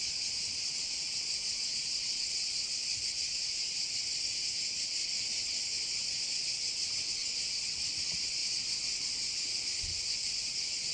Cicadas surround us as we stand on a ancient stone bridge over the drying river bed.